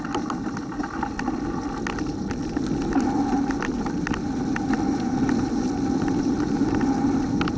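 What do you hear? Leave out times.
Mountain bike descending a wet, rutted dirt trail, recorded from a camera on the bike: a steady rumble of tyres and wind with frequent clicks and rattles over bumps.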